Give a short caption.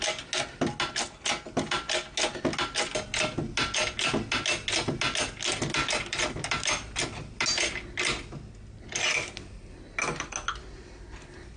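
Rapid, irregular metallic clicking and ticking as the impeller shaft of a Vortech supercharger is pressed out through its ball bearing in a shop press.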